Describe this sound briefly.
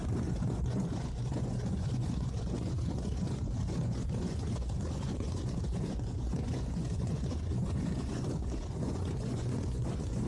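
Hundreds of Bajo Aragón Holy Week drums, snare-type tambores and big bombos, playing all together in a dense, continuous roll, loud and unbroken.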